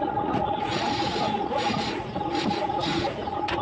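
Bricklaying sounds: a few sharp taps of brick and trowel, and a run of four scraping swishes in the middle as mortar is worked, over a steady high hum.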